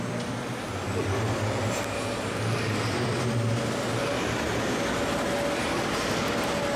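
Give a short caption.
Radio-controlled model tipper truck driving.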